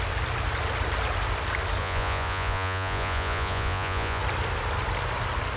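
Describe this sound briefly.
River water running steadily, an even rushing with a low rumble underneath.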